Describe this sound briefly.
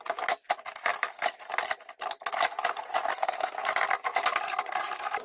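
Brass union nuts being screwed by hand onto brass fittings of a copper-pipe assembly, with light metallic clicking and rattling as the parts are turned and handled.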